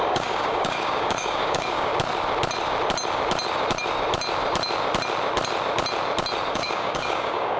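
A pistol fired in a steady string of about two shots a second, roughly nineteen shots, with the steel plate targets ringing after the hits.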